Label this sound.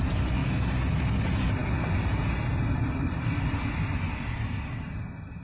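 car interior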